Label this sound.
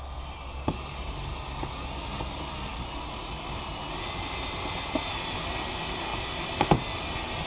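cordless drill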